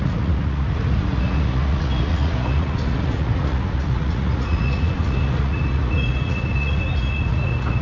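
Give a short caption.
Steady low rumble of street traffic.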